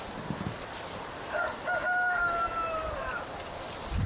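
A pitched animal call about one and a half seconds in: a couple of short notes, then one long held note that falls away at the end.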